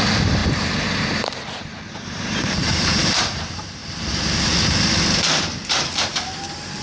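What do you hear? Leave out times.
Box delivery truck's engine idling, with wind buffeting the microphone.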